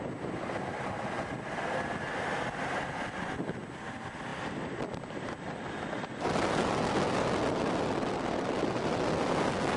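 Steady rumble and rush of a moving vehicle with wind on the microphone. It gets louder and fuller about two-thirds of the way through.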